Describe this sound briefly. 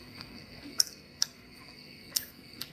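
Fingers mixing and squeezing biryani rice on a plate, making scattered small clicks and sticky sounds, with some chewing and mouth sounds. Under it runs a steady high-pitched background hum.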